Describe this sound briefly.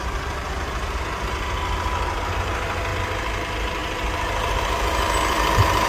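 Honda CR-V's 1.6 i-DTEC four-cylinder turbodiesel idling steadily and quietly on freshly changed oil after an engine flush, with a faint steady whine above the low running note.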